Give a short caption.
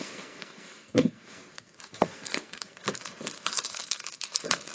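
A baseball card pack wrapper being torn open and crinkled by hand: a long run of dense crackling, with a few sharper taps along the way.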